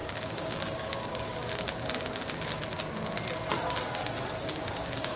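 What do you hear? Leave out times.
Oil sizzling and crackling steadily on a hot teppanyaki griddle, with garlic cloves and thyme frying in it.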